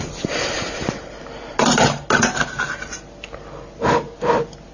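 Scraping and clicking of a utensil in a metal pot, mixed with fingers rubbing against the phone, with a sharper clatter about two seconds in.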